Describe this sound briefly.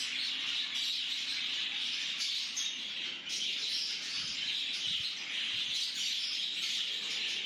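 A large flock of budgerigars chattering at once: a dense, continuous high-pitched chirping and warbling that never lets up.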